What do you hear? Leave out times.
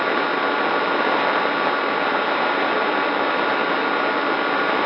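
Radio-controlled model plane in steady flight, heard through its onboard camera: a constant rush of air over the airframe with a faint, steady motor whine.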